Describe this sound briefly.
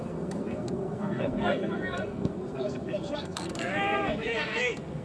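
Voices shouting and calling across a football pitch during play, with a few sharp knocks in between, over a steady low background noise.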